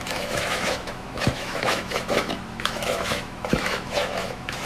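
Silicone spatula stirring dry powders in a stainless steel bowl: irregular scraping strokes several times a second, with a couple of sharp taps against the bowl.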